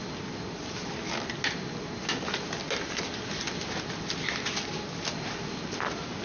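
Disposable examination gloves being pulled onto the hands: a scattering of short, sharp crackles and snaps of the thin glove material, the sharpest in the second and third seconds, over faint room hiss.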